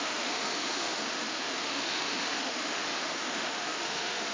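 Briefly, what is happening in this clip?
Airliner jet engines running on the airfield: a steady, even roar with a faint steady whine over it.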